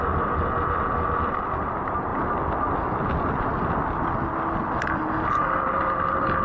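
Fat-tire e-bike rolling along asphalt: a steady whine from the drive and hum from the tires over wind on the microphone. The whine gets a little louder about five and a half seconds in, with a few light clicks.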